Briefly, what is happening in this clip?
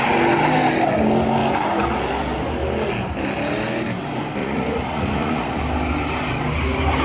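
Pickup truck doing a burnout and donuts: the engine revs hard, its pitch rising and falling again and again, while the rear tires spin and squeal on the asphalt.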